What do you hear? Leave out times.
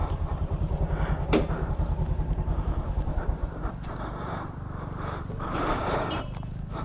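Motor scooter running over a rough dirt trail.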